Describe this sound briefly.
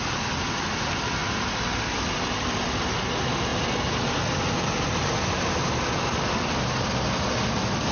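A car engine running steadily close to the microphone.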